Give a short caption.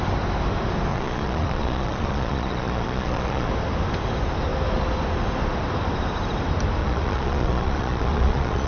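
Steady outdoor night ambience: a low rumble and hiss of distant city traffic.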